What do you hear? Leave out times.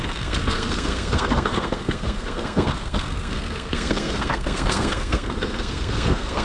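Canyon Sender downhill mountain bike rolling fast down a dirt singletrail, its tyres scrabbling over dirt and loose stones, with wind rumbling on the GoPro microphone. The rear tyre slides and skids each time the rear brake is hit hard.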